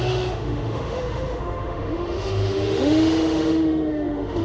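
Car engine revving under acceleration, its pitch sweeping up about three seconds in and dropping back a second later.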